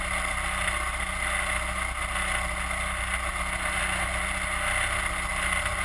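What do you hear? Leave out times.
31 hp Mud Buddy Hyperdrive surface-drive mud motor running steadily at cruising speed, pushing the aluminum boat along, with water rushing and spraying along the hull.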